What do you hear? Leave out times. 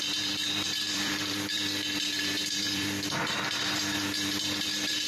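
Electric screw oil press running while it presses peanuts: a steady motor and gearbox hum under a continuous rattling clatter of knocks and clicks from the machine.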